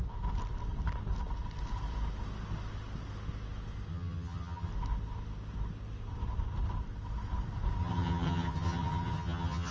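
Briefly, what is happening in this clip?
Storm wind buffeting the microphone and heavy seas breaking around a steel longline fishing vessel, over the steady low hum of the boat's engine, with a faint whistle that comes and goes.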